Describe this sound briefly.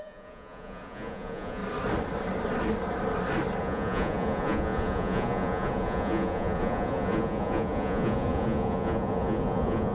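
Merchant Navy class steam locomotive 35028 Clan Line hissing steam from its cylinder drain cocks.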